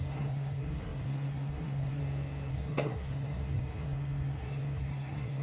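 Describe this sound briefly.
Steady low machine hum, like a fan or small electric motor running, with a few light clicks or taps scattered through it.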